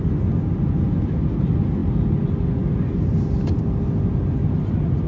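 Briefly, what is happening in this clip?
Steady cabin noise of an Airbus A320-family jet airliner on descent, heard from inside at a window seat: the engines and the air rushing past make an even low drone with a faint steady hum above it.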